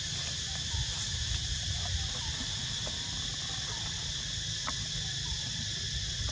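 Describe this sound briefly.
Steady high-pitched drone of an insect chorus, with faint short chirps scattered through it and a single sharp click late on.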